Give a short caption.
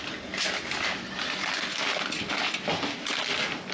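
Small loose metal hardware, bolts and fasteners, clinking and jingling as it is handled.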